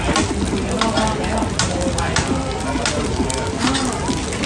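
Cubes of chai tow kway (fried radish cake) sizzling in oil on a wide flat metal pan. Metal tongs and a spatula clink and scrape against the pan about once a second as the cubes are turned.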